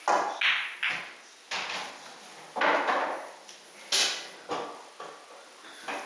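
A pool shot: the cue tip strikes the cue ball, followed by a series of sharp clacks and knocks spaced irregularly over several seconds. These are balls hitting each other and the cushions, and an object ball dropping into a pocket.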